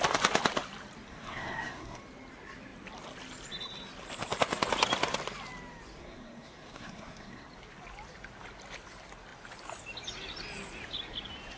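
Outdoor birdsong of short chirps and slurred whistles, broken by two loud, very rapid rattles, each about a second long: one at the start and one about four seconds in.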